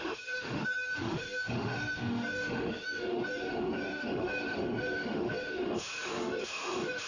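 Ship's engine-room machinery running with a steady whine and a regular pulsing about three times a second. About five and a half seconds in, sharp hisses of air start coming about twice a second: the exhaust of an air-operated double-diaphragm pump cycling.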